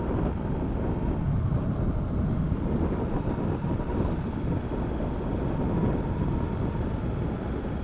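A motorcycle under way: steady engine and road noise, with wind on the microphone.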